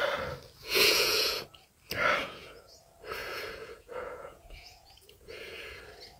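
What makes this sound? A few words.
breathing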